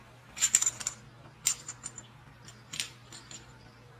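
A small rattle insert sealed inside a crocheted ball rattling in short clicking bursts as the work is handled. The first and loudest burst comes about half a second in, with a few fainter ones after.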